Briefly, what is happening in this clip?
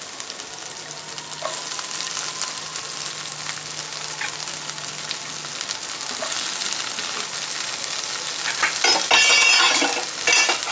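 Oil sizzling with whole spices in a non-stick frying pan.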